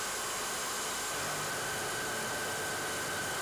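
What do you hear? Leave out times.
Automatic assembly machine for quick-install nylon anchors running steadily: a loud, even machine noise with a constant high whine.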